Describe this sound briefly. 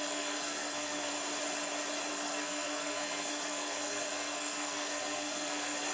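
Steady electric motor whir with a constant hum in the robot cell, unchanging in pitch and level.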